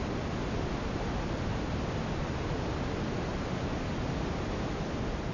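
Steady rushing road noise of a moving car, tyre and wind noise with no engine tone standing out, starting to fade out near the end.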